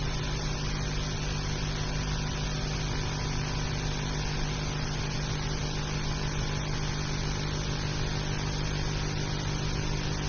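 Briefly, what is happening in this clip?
Steady hiss with a low electrical hum: the blank sound track of a silent archival newsreel film transfer, with no recorded sound of the scene.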